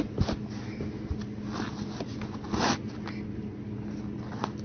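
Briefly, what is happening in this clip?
Laces being pulled through the metal eyelets and hooks of a suede combat boot: faint rustling and scraping.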